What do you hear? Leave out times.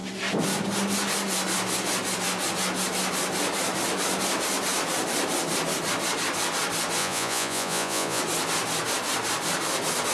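Hand block sanding of body filler on a steel truck cab panel with a long sanding block and 80-grit paper, working out the coarser 36-grit scratches: rapid back-and-forth rasping strokes.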